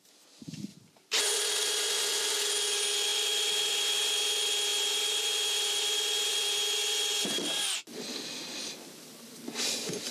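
Cordless drill with a hole saw cutting a hole into a plastic freshwater tank. It runs at a steady speed with a whine for about six seconds, then stops abruptly.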